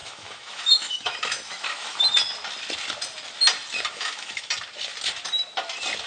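Irregular metallic clinks and rattles of draft horses' harness and the forecart's hanging chains as the team shifts, with hooves shuffling on frozen, leaf-covered ground.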